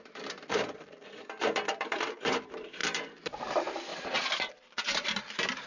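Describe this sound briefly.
Sheet-metal storm collar clinking and scraping against stainless-steel chimney pipe as it is handled and slid down over the pipe, with many sharp metallic clicks and clanks and a stretch of scraping.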